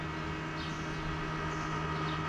Sound effects > Other mechanisms, engines, machines
250629 Albi advertisement Billboard - Sound exploration MKE600
Subject : Exploring the different recording angles of a billboard. Date YMD : 2025 June 29 Sunday Morning (07h30-08h30) Location : Albi 81000 Tarn Occitanie France. Sennheiser MKE600 with stock windcover P48, no filter. Weather : Sunny no wind/cloud. Processing : Trimmed in Audacity. Notes : There’s “Pause Guitare” being installed. So you may hear construction work in the background. Tips : With the handheld nature of it all. You may want to add a HPF even if only 30-40hz.
Shotgun-mic, Outdoor, Sunday, Tarn, Occitanie, billboard, Early-morning, fan, MKE600, Sound-exploration, Hypercardioid, France, Morning, Albi, bill-board, 2025, June, 81000, City